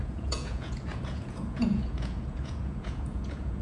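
Eating sounds close to the microphone: chewing and mouth noises, with a few sharp clicks of metal spoons against ceramic soup bowls, over a low steady hum.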